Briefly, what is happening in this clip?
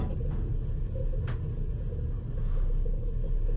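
Crown hot-water boiler running on a call for heat: a steady low rumble from the burner and flue, with a few scattered clicks and ticks.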